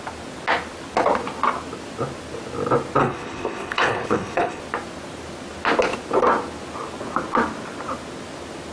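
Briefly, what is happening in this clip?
Hard plastic toy vacuum cleaner being handled and turned over: irregular clicks and knocks of its plastic body and parts.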